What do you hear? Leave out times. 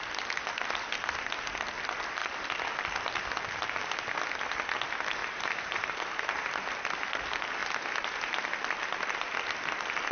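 Audience applauding: dense, steady clapping from a large crowd in a hall.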